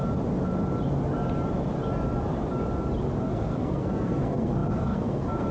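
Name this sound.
backup alarm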